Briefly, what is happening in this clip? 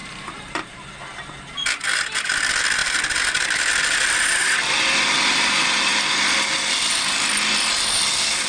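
Wood lathe running while a hand-held turning tool cuts a wooden spindle blank, taking it from square to round: a steady rushing of the tool cutting wood.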